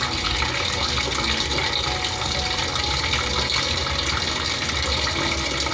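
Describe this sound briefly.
Whirlpool 17 kg top-load washing machine filling with water: a steady rush of water pouring into the tub.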